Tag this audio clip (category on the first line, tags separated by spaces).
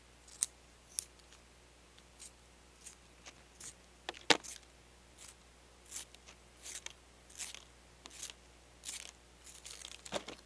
Sound effects > Objects / House appliances
office pencil writing